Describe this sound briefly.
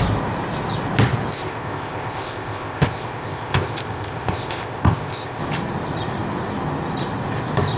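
A basketball bouncing on a driveway as it is dribbled: about nine separate sharp thuds, irregularly spaced and often in pairs, over steady outdoor background noise.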